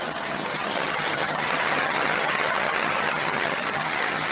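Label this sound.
audience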